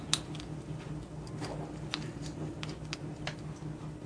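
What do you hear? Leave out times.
Gray squirrel nibbling off a metal fork: irregular small, sharp clicks of biting and chewing.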